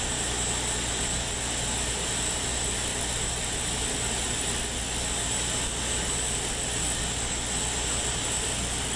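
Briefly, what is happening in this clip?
Diesel generator running steadily under full load, about 30 kW, with the Trane package unit's blower pushing heated air out of the supply duct in a steady rush.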